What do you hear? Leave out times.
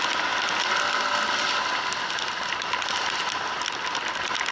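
Steady hiss of wind and wet road on a moving scooter in the rain, with many irregular sharp ticks of raindrops striking the camera.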